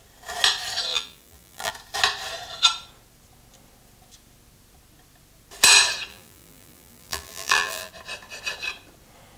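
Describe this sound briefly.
Knife chopping elephant garlic cloves on a hard black plate: short bursts of cutting strokes with pauses between, about nine in all, the blade knocking on the plate.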